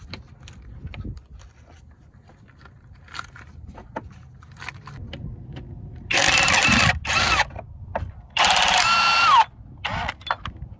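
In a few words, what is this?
power tool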